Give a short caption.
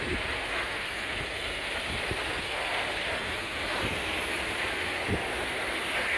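MAN 26.291 tipper's diesel engine idling steadily, with wind buffeting the microphone.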